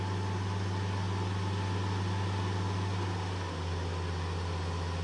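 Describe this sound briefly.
Princeton PB50 truck-mounted forklift's engine running steadily while it drives the hydraulics to raise the mast.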